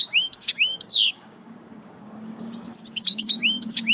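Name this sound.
goldfinch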